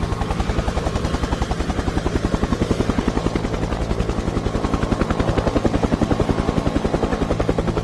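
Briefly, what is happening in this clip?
Helicopter rotor sound, a track laid on by the broadcaster: a steady, rapid blade chop over a low engine drone, unchanging throughout.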